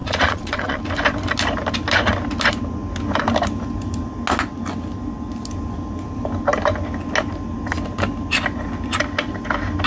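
Irregular small metallic clicks and ticks of threaded coax connectors being unscrewed and handled at an antenna analyzer's port. One louder clack comes about four and a half seconds in.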